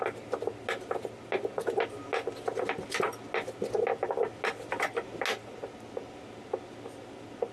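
A rolling pin knocking and clicking on a pastry mat as wholemeal dough is rolled out: an irregular run of sharp taps for about six seconds. Then it goes quiet apart from a single tap near the end, as the dough is rolled up by hand.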